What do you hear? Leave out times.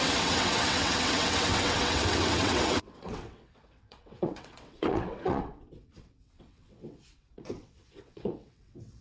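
Canister vacuum cleaner running steadily with its wand nozzle on a wooden floor.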